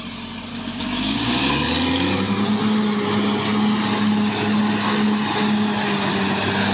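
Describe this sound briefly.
Caterpillar D6R XL bulldozer's diesel engine running steadily.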